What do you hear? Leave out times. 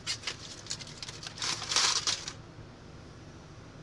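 Aluminium foil crinkling and rustling in irregular bursts as it is handled and pulled open around a roast.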